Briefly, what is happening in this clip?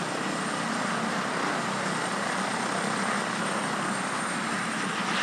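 Airbus Helicopters H145 D3's twin Safran Arriel 2E turboshaft engines and five-blade rotor running steadily, with a constant high turbine whine over the rotor noise.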